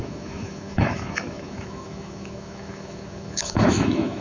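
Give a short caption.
Fireworks going off: a string of sharp bangs at uneven intervals, each trailing off in an echo, with a few smaller cracks between them.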